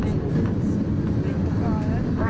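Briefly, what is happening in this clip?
Steady heavy rumble of a railway carriage running along the track, heard from on board, with people's voices talking faintly over it.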